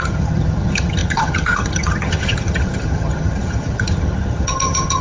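Milk being poured into a bowl of beaten eggs: faint liquid dripping with a few light clicks, then a quick run of light clicks near the end.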